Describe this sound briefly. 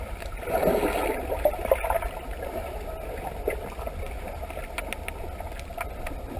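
Muffled underwater sound of water moving around a submerged camera.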